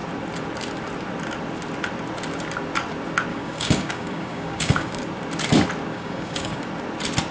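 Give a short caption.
Small scattered clicks and taps as a wheel nut is run onto the rear hub of a 1/14 Tamiya RC semi-truck chassis and tightened.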